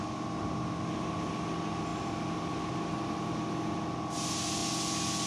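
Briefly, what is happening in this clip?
Hot plate plastic welding and cutting machine running with a steady hum.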